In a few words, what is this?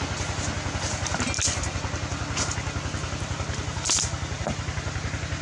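cleaver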